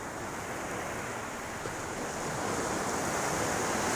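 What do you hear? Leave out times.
Ocean surf washing onto a beach, rising and easing in slow swells.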